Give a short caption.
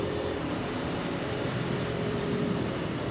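Zontes G155 motorcycle's single-cylinder engine running under way at steady revs.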